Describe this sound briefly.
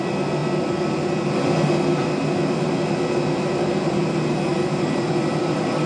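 Steady hum and whine of a parked airliner's running machinery, holding several constant tones.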